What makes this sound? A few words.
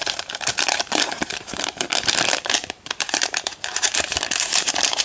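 packet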